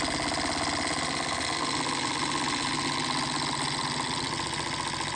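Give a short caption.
Small gas-fired Stirling engine running with a rapid, even mechanical beat.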